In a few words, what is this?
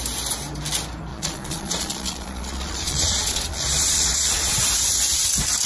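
paint roller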